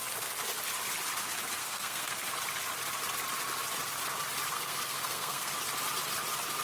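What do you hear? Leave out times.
3D-printed RC snow blower's electric motor and ABS-geared transmission running under load while its impeller throws water out of a tub.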